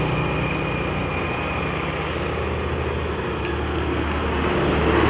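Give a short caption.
Motor scooters passing on a road, each one's small engine hum and tyre hiss swelling as it comes near and fading as it goes.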